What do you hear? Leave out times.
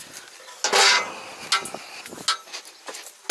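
Aluminium loading ramps clanging against a steel truck bed as they are handled.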